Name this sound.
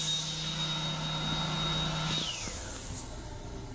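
electric motor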